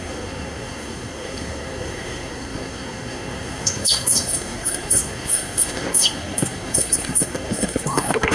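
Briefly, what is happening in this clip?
Small birds chirping.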